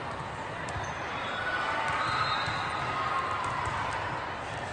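Echoing hall full of crowd chatter, with scattered bounces and hits of volleyballs from play on the courts around.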